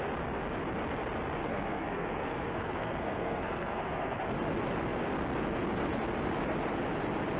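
Steady cockpit noise of an F/A-18 Super Hornet in flight: a constant rush of engine and airflow noise with no breaks. About four and a half seconds in, a faint high whine fades out and the noise grows a little louder.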